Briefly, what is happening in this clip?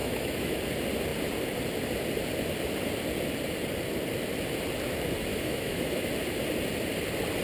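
Steady, even rush of shallow river water flowing over a rocky riverbed, with the spill of a low dam upstream; the sound sits low and muffled.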